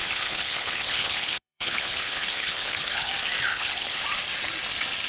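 Tilapia pieces frying in hot oil in a pan, a steady sizzle and crackle that cuts out for a moment about one and a half seconds in.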